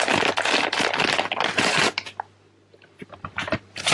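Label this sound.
handling noise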